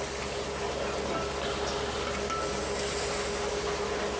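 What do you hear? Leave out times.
Steady workshop background noise with a constant hum.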